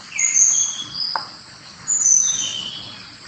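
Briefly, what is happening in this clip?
Forest ambience: a steady high insect drone.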